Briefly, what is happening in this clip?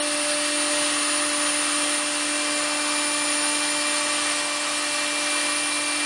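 CNC router spindle running a 2 mm diamond-toothed cutter through 2 mm fibreglass (GFK) sheet: a steady high machine whine over the hiss of the vacuum dust extractor drawing through the brush shroud.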